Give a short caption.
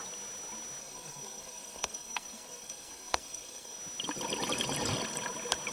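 Underwater sound: a few sharp clicks.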